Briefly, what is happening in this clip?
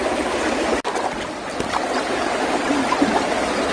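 Steady rush of flowing water, with a few brief knocks.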